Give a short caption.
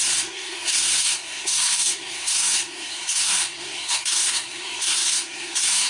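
Angle grinder with a thick cutting disc running with a steady motor whine.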